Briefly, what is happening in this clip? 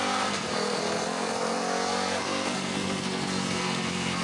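Sport motorcycle engine running under load at speed, its revs climbing and falling.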